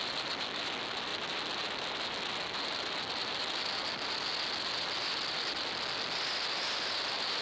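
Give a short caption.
Loud, steady rush of wind and road noise on a motorcycle rider's action camera at speed, with no distinct engine note standing out.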